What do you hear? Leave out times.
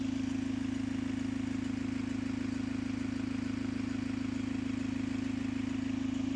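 Single-deck bus ENL74's diesel engine idling at a standstill.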